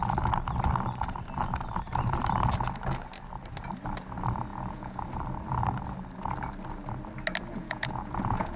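Mountain bike rolling over a rough, rooty forest trail: irregular rattling and knocking over a steady low rumble, with two short, sharp high sounds near the end.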